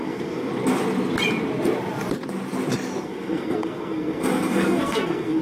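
A single sharp crack of a baseball impact in a batting cage, a little over two seconds in, with a few fainter knocks around it, over background voices.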